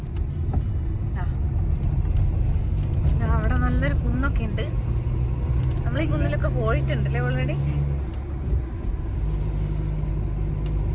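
Car engine and road noise heard from inside the cabin while driving at a steady pace: a loud, steady low drone with a low hum that dips briefly about eight or eight and a half seconds in.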